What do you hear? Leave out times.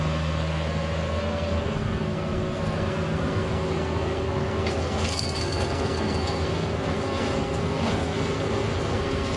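Cat 304 mini excavator's diesel engine running steadily with the hydraulics working, its level shifting now and then as the arm and bucket move while levelling crushed stone. A few short hisses break in.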